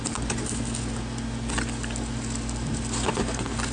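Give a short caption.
Scattered small clicks and taps, a few at irregular moments, as fingers handle a cracked glass touchscreen digitizer and peel thick rubber cushioning tape off its edge, over a steady low hum.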